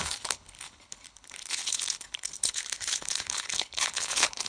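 Foil trading-card pack being torn open and crinkled by hand. The crackling comes in two spells, a short one at the start and a longer one from about two seconds in.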